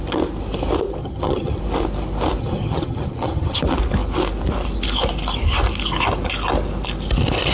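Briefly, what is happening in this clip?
Crunchy coloured ice bitten, scraped with the teeth and chewed, a dense run of crisp cracks and crunches.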